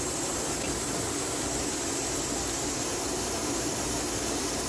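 Steady mechanical whir with a low hum from background machinery, with one brief click about a second in.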